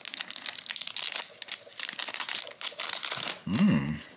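Metallic foil wrapper of a trading-card pack crinkling and tearing as gloved hands rip it open and pull the cards out, a dense run of small crackles. Near the end, a person gives a short hum.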